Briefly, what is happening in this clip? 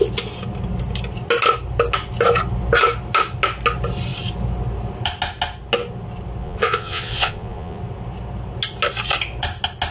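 A spoon scraping and tapping against a plastic food processor bowl and a ceramic baking dish as thick batter is scraped out: irregular clicks and knocks, often in quick clusters, over a steady low hum.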